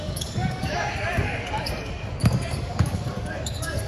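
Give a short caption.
Basketball bouncing on a hardwood court with repeated knocks, over voices of players and spectators echoing in a large gym.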